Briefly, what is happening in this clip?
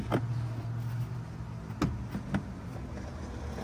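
A handful of faint, scattered clicks and knocks from a Jeep Patriot's plastic cargo-area side trim panel being pulled back by hand, in an otherwise quiet space.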